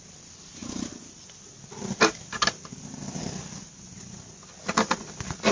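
Domestic cat purring softly while being brushed with a bristle brush. The brush strokes through its fur make short rustling scrapes, a pair about one and a half seconds in and several more near the end, louder than the purr.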